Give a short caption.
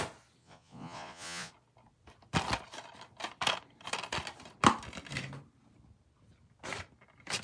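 Plastic DVD cases being handled: snapping open and shut and knocking against each other, in a string of sharp clicks and short clattering bursts with brief pauses between them.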